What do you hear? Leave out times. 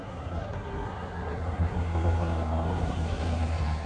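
Distant thunder rolling.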